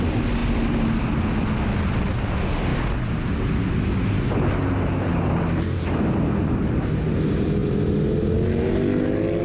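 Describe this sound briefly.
Onboard a BMW S1000RR inline-four sport bike at high speed: heavy wind rush over the engine note.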